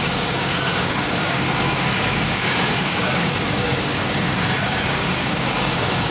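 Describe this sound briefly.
2007 Hermle C 30 U five-axis vertical machining center running with coolant spraying in its enclosure: a steady hiss with a few constant hums and whines.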